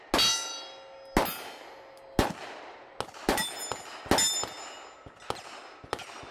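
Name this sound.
gunshot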